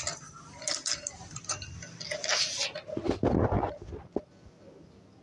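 Silicone spatula scraping and pressing tomato puree through a steel mesh strainer, a run of short scrapes and clicks against the mesh. About three seconds in there is a low thump.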